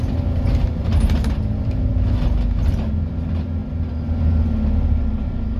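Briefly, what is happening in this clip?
Scania N230UD Enviro400 double-decker bus heard from inside the passenger saloon on the move: a low diesel drone that rises and falls in pitch as the bus pulls away and changes gear, with short rattles and knocks from the body and fittings.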